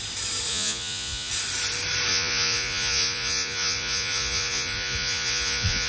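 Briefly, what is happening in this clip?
High-speed dental handpiece running a bur that grinds the cusps of a plastic typodont molar: a steady high whine with gritty cutting noise.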